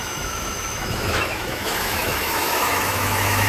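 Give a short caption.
350 small-block Chevy V8 running steadily just after starting, heard inside the bus with its engine cover open.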